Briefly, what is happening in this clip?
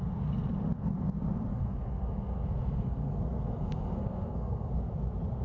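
Jet engine roar from four military jets flying over in formation.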